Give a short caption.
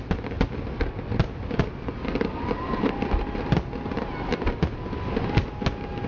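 Aerial fireworks shells bursting in quick, irregular succession.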